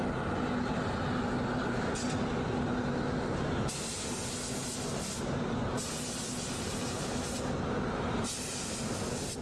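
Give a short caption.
Steady roar of glassworks furnaces and gas burners with a constant hum.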